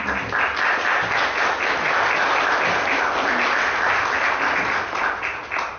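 Congregation applauding, many hands clapping together; the clapping dies away about six seconds in.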